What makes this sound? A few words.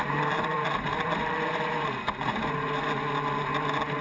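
RC boat motor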